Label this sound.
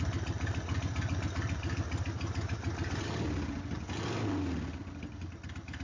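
motorcycle engine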